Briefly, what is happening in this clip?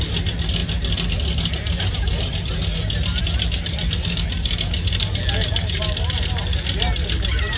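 Classic car engines running at a slow crawl, a steady deep rumble.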